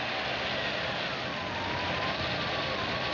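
Car running, a steady rush of engine and road noise with a faint high whine that slides down in pitch and levels off midway; it cuts off suddenly at the end.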